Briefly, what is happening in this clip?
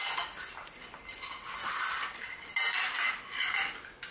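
Shih Tzu puppies eating dry kibble from stainless steel bowls: rapid, irregular clinks and rattles of kibble and muzzles against the metal.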